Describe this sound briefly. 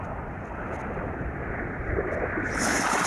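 Small ocean waves washing in over a sandy beach, with wind blowing across the microphone.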